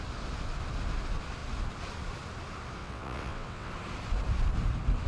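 Wind buffeting the microphone in heavy rumbling gusts, with the steady wash of breaking lake waves underneath. The gusts get stronger about four and a half seconds in.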